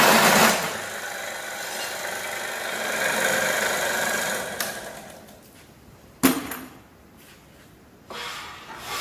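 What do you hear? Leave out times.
Metal-cutting circular cold saw running and cutting through steel round bar: a loud, steady whir over a low hum.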